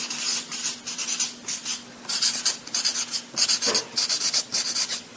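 Writing by hand on paper: a quick run of short, scratchy pen strokes as a note is written out.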